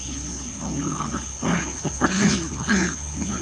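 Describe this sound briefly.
German Shepherd puppies growling in rough, irregular bursts as they play-fight.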